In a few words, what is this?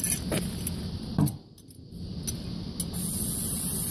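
metal clinks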